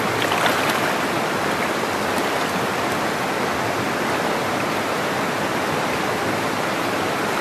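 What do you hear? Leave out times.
Small rocky creek flowing.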